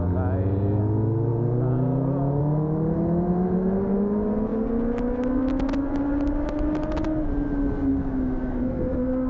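Kawasaki Ninja ZX-10R sportbike's inline-four engine heard from the rider's seat, accelerating hard with its pitch rising steadily for about seven seconds, then easing off and holding a steady cruise.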